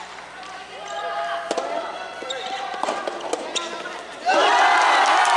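Soft tennis rally: sharp pops of the soft rubber ball off the rackets and court, with voices in the hall. About four seconds in, a sudden loud burst of shouting and cheering from many supporters as the point is won.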